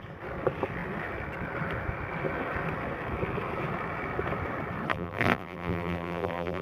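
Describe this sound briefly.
Skateboard wheels rolling steadily on smooth concrete.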